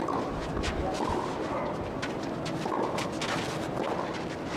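Tennis rally: a series of sharp racket strikes on the ball, roughly a second or so apart, with lighter footstep clicks in between.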